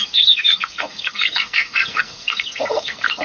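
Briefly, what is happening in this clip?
Several chickens in a woven bamboo cage clucking and calling in rapid, overlapping bursts while being handled.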